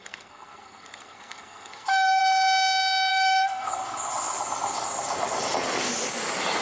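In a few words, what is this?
train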